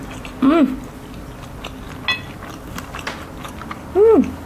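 A woman eating spaghetti close to the microphone, with soft chewing and mouth clicks. Twice, about a second in and near the end, she gives a short "mm" hum of enjoyment that rises and then falls in pitch.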